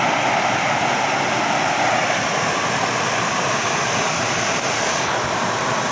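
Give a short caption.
Mountain stream rushing over rocks and shallow ledges in small rapids: a steady, unbroken rush of water.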